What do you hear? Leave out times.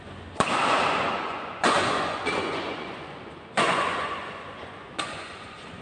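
Badminton rackets striking a shuttlecock back and forth in a doubles rally.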